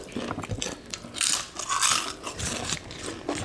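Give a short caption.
Close-up eating sounds from two people chewing and biting into a very spicy meal of rice with sambal squid: irregular wet mouth clicks and some crunching. A few sharp, breathy puffs of air are blown out against the chilli heat.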